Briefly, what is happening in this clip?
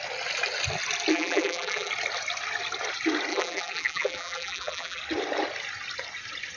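A small garden stream trickling over rocks in a steady wash.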